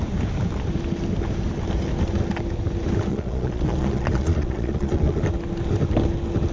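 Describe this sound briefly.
Electric motor of a wheelchair bike attachment running with a steady whine while riding, over low wind rumble on the microphone and tyre noise.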